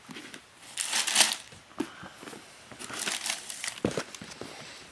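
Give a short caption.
Tissue paper crinkling and rustling in irregular bursts as sneakers are lifted and handled in their box.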